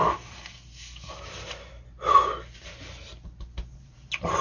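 A man's breath sounds while eating: three short, breathy gasps about two seconds apart, the middle one loudest.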